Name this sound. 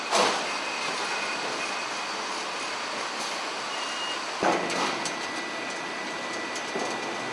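conveyor machinery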